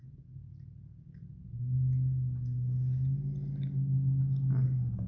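A man humming a long, steady, closed-mouth "mmm" of appreciation while eating a cookie, starting about two seconds in and lasting about three seconds.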